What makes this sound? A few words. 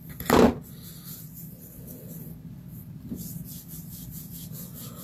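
hands rubbing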